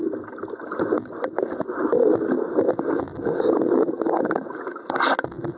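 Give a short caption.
Muffled rushing of river water picked up by a camera held underwater, peppered with many small clicks and pops.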